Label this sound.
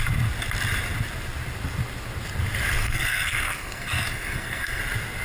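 skis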